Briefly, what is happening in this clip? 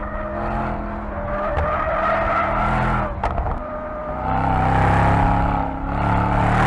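Mercedes-AMG E63's 4.0-litre twin-turbo V8 under power while the sedan slides, its tyres squealing through the drift.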